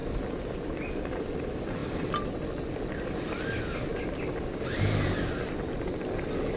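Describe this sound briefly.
Pot of mushroom curry boiling hard: a steady bubbling hiss, with a couple of light clicks along the way.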